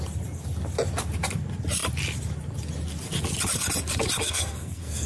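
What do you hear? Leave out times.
Cleaver slicing through cooked beef on a chopping board: scattered single cuts.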